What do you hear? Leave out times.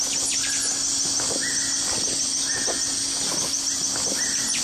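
Tropical rainforest ambience: insects keep up a steady, pulsing high drone.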